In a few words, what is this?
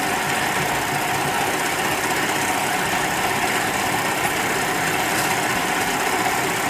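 sewing machine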